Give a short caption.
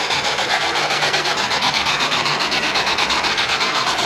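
Loud, continuous radio static from a ghost box (spirit box) sweeping through radio frequencies, with a fast, even flutter.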